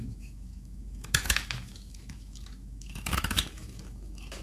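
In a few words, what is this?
soap cutting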